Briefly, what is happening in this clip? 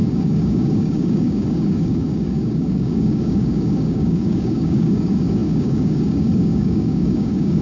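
An airliner's jet engines running at takeoff power with the brakes held on (a static takeoff), heard from inside the cabin as a loud, steady low rumble with faint steady whine tones above it.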